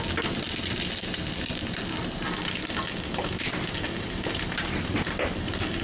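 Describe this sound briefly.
An egg frying in oil in a small nonstick pan over a gas flame, sizzling steadily and crackling with scattered pops.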